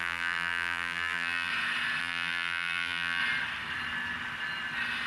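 N-scale model GE diesel locomotives with ESU LokSound decoders playing diesel engine running sound through their small speakers, mixed with the rolling of the model train on the track; the sound swells and fades as the train passes.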